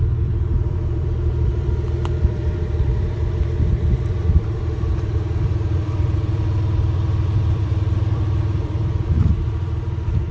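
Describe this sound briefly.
1997 Porsche Boxster's 2.5-litre flat-six idling steadily, with an even low hum.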